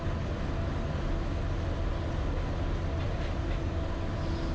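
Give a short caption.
Walt Disney World Mark VI monorail running along its concrete beamway, heard inside the passenger car. A steady low rumble with a constant hum of a few steady tones, unchanging throughout.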